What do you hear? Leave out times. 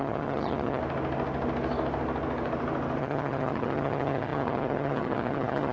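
Steady low engine drone of a few even tones, with a few faint short chirps high above it.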